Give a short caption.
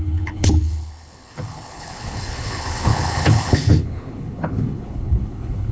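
Tool change on a Tormach PCNC 440 mill.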